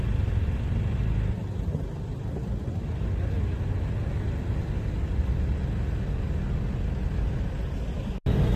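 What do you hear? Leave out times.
A motor engine running steadily under a low rumble.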